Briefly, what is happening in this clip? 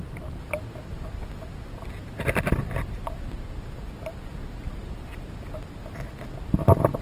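Underwater camera housing knocking and being jostled as it is moved over an oyster bed. Several irregular knocks and scrapes rise out of a low water hiss.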